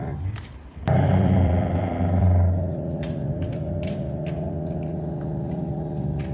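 Siberian husky giving a low, continuous growl: a warning growl in defence of a toilet-paper scrap. The growl breaks off briefly about a second in, is loudest for the next two seconds, then holds steadier until it stops at the very end.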